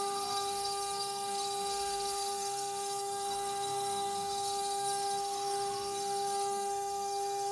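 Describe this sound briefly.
HITEC HTM1325LC CNC router's high-speed spindle milling an aluminium sheet.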